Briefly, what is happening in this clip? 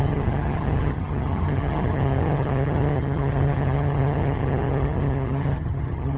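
1986 Porsche 944's 2.5-litre four-cylinder engine being driven hard on track, heard from inside the cabin over heavy road and wind noise.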